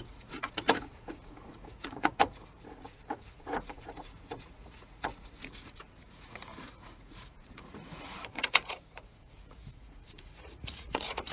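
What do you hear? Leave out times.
Socket ratchet on a long extension clicking in runs as bolts at the top of the gearbox are wound in or out.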